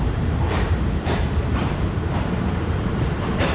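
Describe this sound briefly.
Passenger train of the State Railway of Thailand rolling along, heard from inside a carriage.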